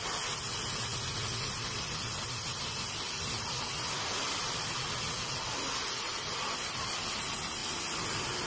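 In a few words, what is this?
angle grinder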